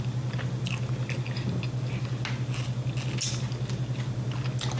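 A person chewing a mouthful of fried chicken-on-a-stick with the lips closed: soft wet clicks and light crunches, one sharper click about three and a half seconds in, over a steady low hum.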